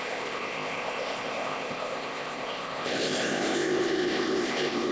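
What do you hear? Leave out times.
Chicken and green chilli paste frying in a large aluminium pot.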